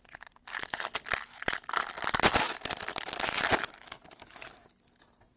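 A foil trading-card pack wrapper being torn open and crinkled: a dense run of crinkles and rips from about half a second in until about four and a half seconds in.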